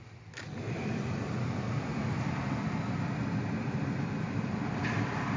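Ford Crown Victoria 4.6-litre V8 idling; about half a second in, as the heater is switched on full, a much louder, steady rattling noise comes in and holds. The owner suspects a broken plastic timing chain guide or a worn tensioner letting the chain rattle.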